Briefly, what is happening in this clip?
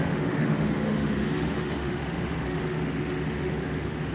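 A sailing yacht's engine running steadily as the boat motors through the harbour, a low even hum under a rushing of wind and water.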